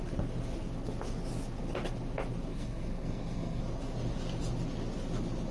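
A few light clicks and taps from small parts being handled, over a steady low hum; the sharpest click comes about one and a half seconds in.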